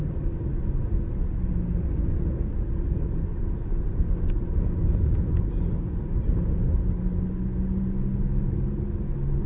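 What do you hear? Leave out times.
Vehicle engine running steadily while driving slowly along a city street, with a low road rumble underneath; the engine's pitch drifts gently up and down with speed.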